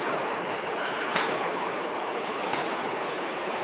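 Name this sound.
forging hammer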